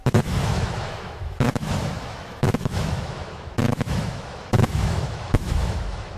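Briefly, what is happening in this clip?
Aerial firework bombs (salute shells).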